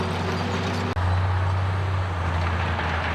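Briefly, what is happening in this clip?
Komatsu D85E crawler bulldozer's diesel engine running steadily under load while the blade pushes crushed stone, a constant low drone.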